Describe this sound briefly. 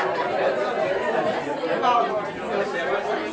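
Many people talking at once in a room.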